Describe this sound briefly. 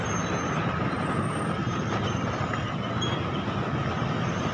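Motorcycle engine and the surrounding city traffic running steadily, with a steady high whine throughout and short high beeps now and then.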